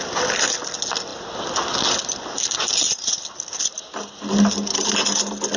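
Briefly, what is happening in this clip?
Handling noise from a phone carried through heavy rain: irregular crackles and taps of raindrops and fabric rubbing on the microphone, with keys jangling.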